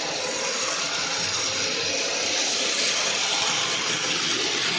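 N gauge model train running along the track: a steady, hiss-like whirr of motor and wheels on rail that grows slowly louder as it approaches.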